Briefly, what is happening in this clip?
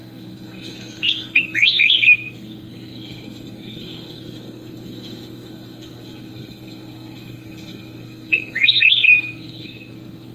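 Caged ruby-throated bulbul (kutilang emas) singing clear, chirpy whistled phrases.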